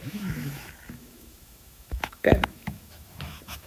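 Stylus on a tablet's glass screen while a box is drawn around an answer: a handful of short, faint clicks and taps, starting about halfway through and running until near the end.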